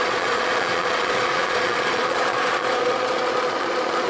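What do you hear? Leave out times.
Vertical milling machine's end mill side-cutting an aluminum block, taking a 30-thousandths cut.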